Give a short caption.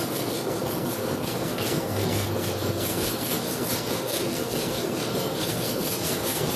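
Small paint roller rolling thick black ambient-light-rejecting screen paint onto a wall, a steady rubbing sound with a few brief louder clicks along the way.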